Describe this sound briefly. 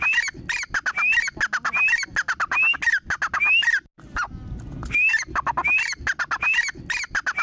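Grey francolin (teetar) calling loudly.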